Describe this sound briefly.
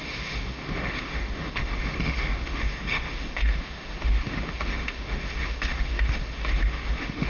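Footsteps and scattered knocks on wooden steps, with a low, uneven rumble of handling noise from a handheld camera being carried.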